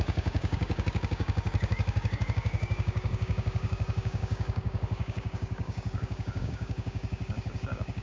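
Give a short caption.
Honda Rubicon ATV's single-cylinder engine idling with a steady, rapid, even putter.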